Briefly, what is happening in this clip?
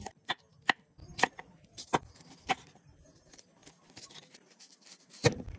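Knife cutting on a wooden cutting board.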